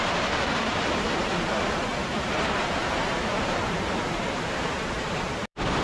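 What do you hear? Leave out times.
Steady rushing of water from an 80- to 100-foot waterfall crashing down a cliff, an even roar of noise.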